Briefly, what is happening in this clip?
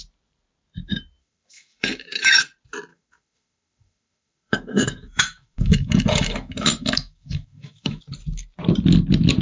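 Steel parts clinking and knocking as they are handled on a wooden workbench: a machined steel ring is set between two flat steel plates and a pair of screw clamps is fitted over them.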